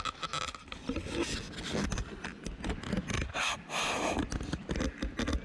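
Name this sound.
footsteps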